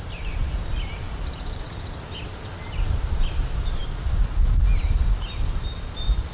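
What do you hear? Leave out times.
Crickets chirping in a fast, even, unbroken pulse.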